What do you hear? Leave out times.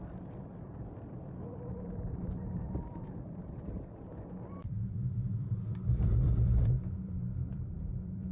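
Inside a moving gondola cable car cabin.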